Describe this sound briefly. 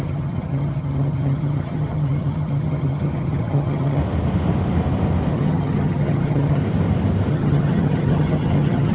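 Road and wind noise of a car driving at highway speed, heard from inside the car.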